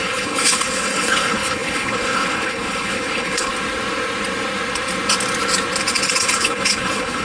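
Round diamond needle file scraping inside the turret hole of a plastic BRDM-2 model hull, widening it to seat a 5 mm magnet. The scraping is faint, with a short run of quick scratchy strokes in the second half and a sharp click about three and a half seconds in.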